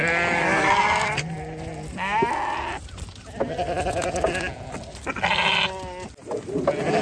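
Sheep bleating, about six wavering calls one after another with short gaps between them.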